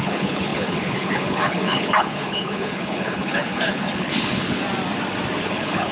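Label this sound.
traffic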